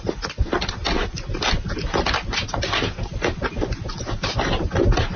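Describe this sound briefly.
Close-miked crunching and chewing of whole raw red chili peppers: many crisp bites and wet mouth clicks, in an uneven stream.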